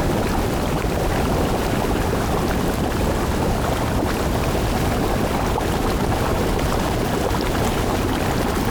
São Miguel-Azores-Portugal, Caldeira Velha, Fumarola-natural boilling water